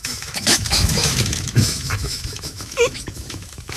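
Stifled laughter from people holding mouthfuls of water: irregular snorts and puffs of breath through the nose, with a brief muffled squeak about three seconds in.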